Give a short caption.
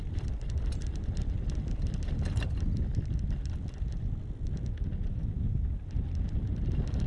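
Wind buffeting the microphone during an e-bike ride on a dirt trail, with many small clicks and rattles from the bike and its tyres over rough ground.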